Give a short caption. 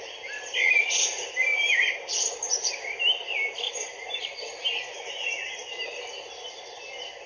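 Small songbirds chirping repeatedly, with louder bursts of calls a few times, over the steady rush of a shallow stream running over stones.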